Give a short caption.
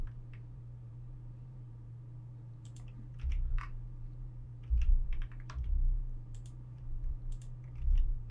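Computer keyboard keys and mouse buttons clicking at irregular intervals, with dull low thuds among them, over a steady low hum.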